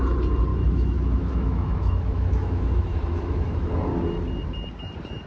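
Road traffic: a vehicle's engine rumble that dies away after about four seconds. Near the end a pedestrian crossing signal beeps rapidly in a high tone.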